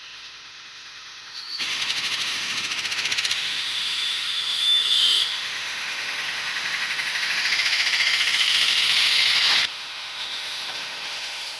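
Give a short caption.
Street traffic noise with motorcycles and other vehicles passing, heard as a steady hiss with some engine rattle and a few brief high-pitched tones.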